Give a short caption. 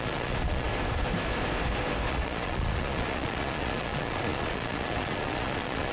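Steady room hiss, fan-like.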